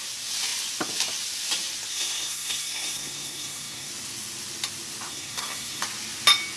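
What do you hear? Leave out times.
Fresh chillies, ginger and garlic sizzling in hot oil in a wok while a metal ladle scrapes and clinks against the pan as they are stir-fried until fragrant.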